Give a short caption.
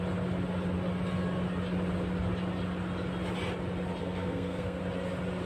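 Steady low drone of a running motor, even in level throughout.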